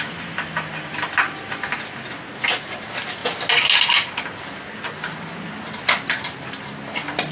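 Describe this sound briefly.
Irregular clicks, taps and knocks of a hard plastic dashboard crash pad being handled and turned over on a workbench.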